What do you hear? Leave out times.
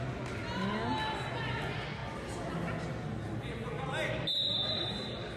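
Volleyball being played in an echoing gymnasium.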